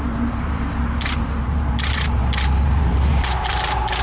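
Camera shutter clicks: several sharp clicks at irregular intervals, about six in all, some in quick pairs, over a low steady rumble.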